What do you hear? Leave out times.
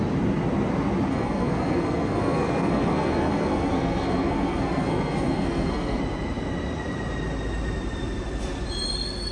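CAF metro train running along the platform and slowing, with a heavy rumble of wheels on rail and a faint whine that falls slightly in pitch.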